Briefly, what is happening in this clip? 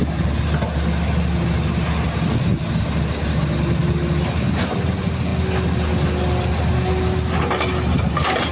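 Diesel engines of a Hitachi hydraulic excavator and dump trucks running steadily.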